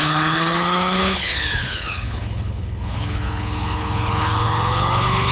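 Redcat Rampage XR Rally 1/5-scale RC car's small two-stroke gasoline engine under throttle, its pitch climbing, then dropping off about a second in. It picks up again and climbs for a few seconds before backing off near the end.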